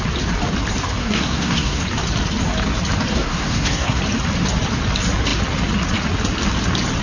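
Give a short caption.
Steady rain falling on glazed earthenware crocks (jangdok) and their lids: an even hiss with many small, sharp drop ticks scattered through it.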